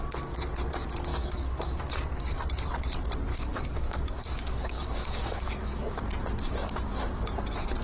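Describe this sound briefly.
Chopsticks clicking and scraping against a bowl as rice is shovelled into the mouth, with chewing and lip smacks; many short irregular clicks.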